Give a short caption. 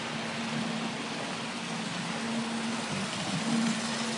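HAG model electric locomotives hauling coaches on a model railway, giving a steady rolling rattle of wheels on track.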